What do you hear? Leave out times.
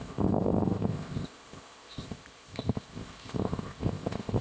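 African elephant pulling and tearing up grass with its trunk while grazing: repeated short bursts of ripping and rustling at irregular intervals.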